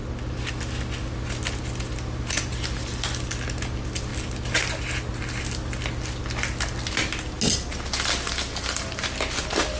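Scissors cutting open a receiver's packaging pouch, with the pouch crinkling and scattered snips and clicks, the loudest a sharp click about seven and a half seconds in. A steady low hum in the background stops at about the same moment.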